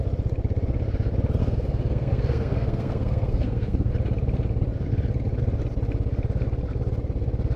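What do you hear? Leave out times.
Royal Enfield motorcycle engine running steadily while the bike rides slowly over rough, rocky off-road ground, with a few faint light ticks and rattles over it.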